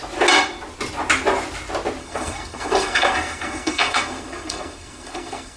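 Irregular clicks and knocks of power connectors being worked loose from the DVD drives inside a desktop computer's metal case, with cables rattling; the sharpest click comes about half a second in.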